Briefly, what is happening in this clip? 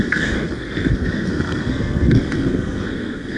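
Inline skate wheels rolling steadily on a hard court during roller hockey play.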